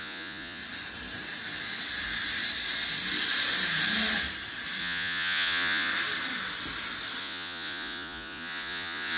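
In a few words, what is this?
hiss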